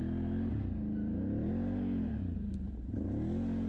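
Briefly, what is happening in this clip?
Can-Am Outlander XMR 850 ATV's V-twin engine running as it is ridden, its revs rising and falling again and again as the throttle is worked.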